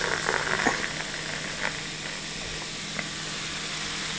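Red Bull poured from a can into a glass, the pour ending about half a second in, then the carbonated drink fizzing softly in the glass as its foam head settles, with a few faint ticks of popping bubbles.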